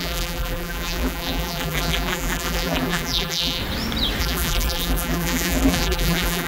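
Kittens crunching dry cat food: scattered small clicks, with a few faint bird chirps in the background around the middle, over a low steady rumble.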